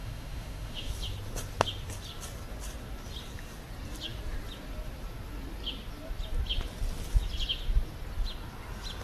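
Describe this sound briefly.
Small birds chirping now and then in short, high chirps, over a faint low rumble.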